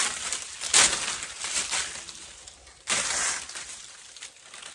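Dried garden vines and dead leaves being pulled down off a wire trellis: crackling and rustling, with a sharp loud crackle about a second in and another burst at about three seconds.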